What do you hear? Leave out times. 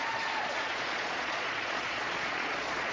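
Audience applauding steadily.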